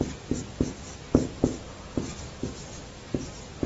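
Dry-erase marker writing on a whiteboard: a faint string of short strokes and taps, about three a second, irregularly spaced.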